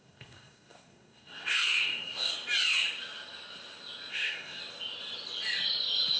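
Birds chirping on a television wildlife programme: two loud falling calls about a second apart, then a run of higher calls and twittering. A single thump near the end.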